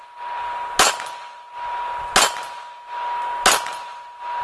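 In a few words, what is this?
pistol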